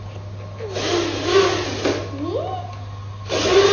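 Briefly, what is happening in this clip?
Children's voices talking and calling out.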